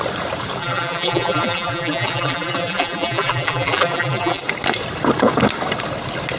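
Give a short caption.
Shallow woodland stream trickling steadily over stones.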